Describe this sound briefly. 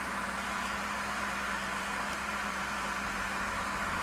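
Hair dryer running steadily on its own, making a constant rush of air over a low motor hum.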